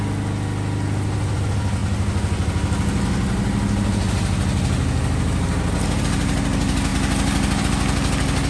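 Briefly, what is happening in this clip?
Heavy truck's diesel engine running steadily at low revs as it slowly tows a loaded low-loader trailer.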